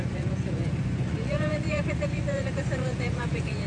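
Vehicle engine droning steadily inside the cab while driving, with voices talking over it from about one and a half seconds in.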